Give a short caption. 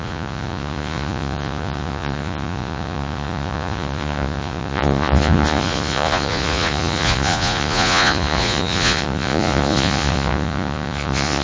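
Liebherr 962 crawler excavator's diesel engine running steadily under hydraulic load as it works its boom and bucket, with metal creaks and short high squeaks.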